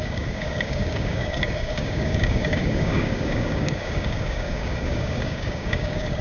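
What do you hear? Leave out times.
Wind rushing over the microphone and the rolling noise of a bicycle on the move, with scattered rattling clicks.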